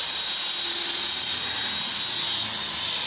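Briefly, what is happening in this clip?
Electric car polisher running steadily with a high whine as its compound pad works over dull car door paint.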